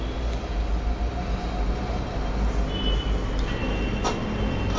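Steady low rumble from a stainless-steel idli steamer on a gas stove, with two sharp metallic clinks near the end as its hot steel lid is gripped with a cloth and lifted.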